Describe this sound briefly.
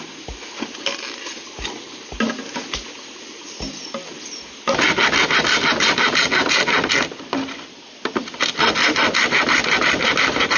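Hand saw cutting through bamboo.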